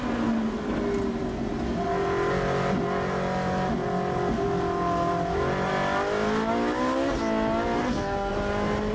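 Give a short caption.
Ferrari Challenge race car's V8 engine, heard from onboard, pulling hard through the gears.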